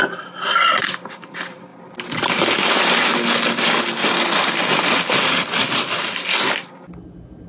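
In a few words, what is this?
tortilla chips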